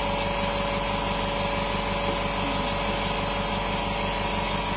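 Steady machine hum with an even low pulsing beat and a couple of steady tones, unchanging throughout.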